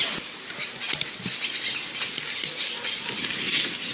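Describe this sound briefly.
Many small birds chirping together in a high, continuous chatter.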